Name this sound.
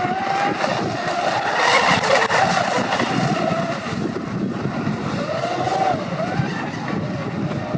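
model boat motor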